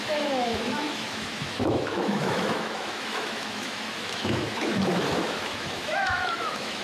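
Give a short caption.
Hot-spring bath water churned and splashed by a long wooden yumomi paddle pushed back and forth through it, a steady rushing and splashing.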